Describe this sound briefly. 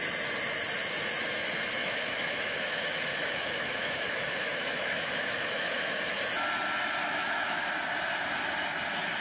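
Radio-controlled scale helicopter's motor and rotors running up for lift-off: a steady whining hiss that grows slowly louder.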